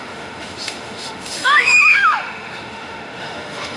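Children shouting at play in the background, with one loud high-pitched shriek that bends up and down about two seconds in, over steady outdoor background noise.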